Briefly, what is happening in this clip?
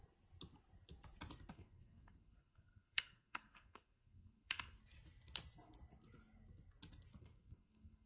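Typing on a computer keyboard: irregular runs of key clicks with short pauses, and a few sharper, louder keystrokes.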